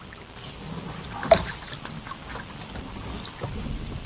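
Small boat at sea: a low rumble of wind and water, scattered light knocks, and one sharp knock about one and a half seconds in.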